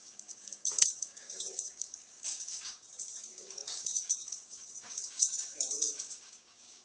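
Two dogs play-wrestling, with irregular hissy, breathy bursts and a few soft low grunts, and one sharp click about half a second in.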